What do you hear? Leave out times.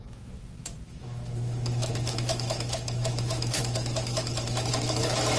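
Electric sewing machine sewing a straight stitch.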